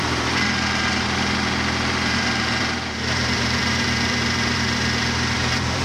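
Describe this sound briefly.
Tractor engine running steadily, driving a tractor-mounted hydraulic log splitter.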